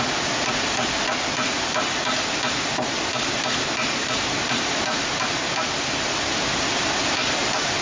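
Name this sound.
hammering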